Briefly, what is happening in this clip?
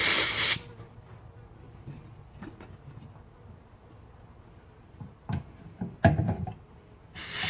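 Pressurised spray hissing on carburetor parts during cleaning: two short blasts.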